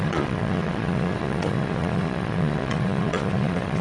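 Metal spatulas scraping and tapping on a steel cold plate while spreading rolled-ice-cream mixture thin, with about four sharp metal-on-metal clicks. A steady low hum runs underneath.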